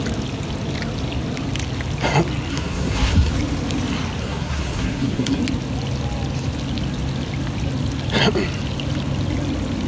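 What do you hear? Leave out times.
Steady patter of rain.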